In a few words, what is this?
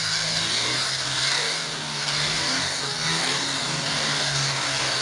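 engine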